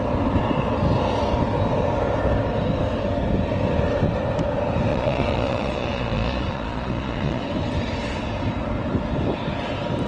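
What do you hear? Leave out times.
Claas Jaguar 970 self-propelled forage harvester chopping whole-crop triticale under full load: its V12 diesel drones steadily with a held whining tone on top. A tractor hauling the trailer alongside blends into the noise.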